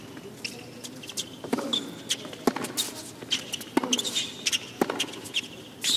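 Tennis rally on a hard court: sharp racket strikes on the ball, one every second or so, with short high sneaker squeaks on the court surface between shots.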